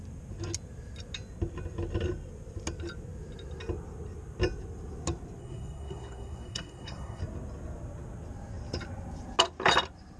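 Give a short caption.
Scattered, irregular metal clicks and clinks of a pipe wrench on a boat propeller's shaft nut as the nut is loosened.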